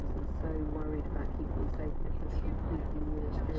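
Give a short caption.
Steady low road and engine rumble inside the cab of a 2012 Ford Transit van cruising at motorway speed.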